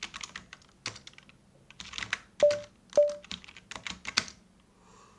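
Typing on a computer keyboard: a quick run of key clicks. Near the middle come two much louder sharp knocks about half a second apart, each with a brief ringing tone.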